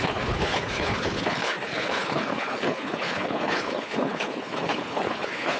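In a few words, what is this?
train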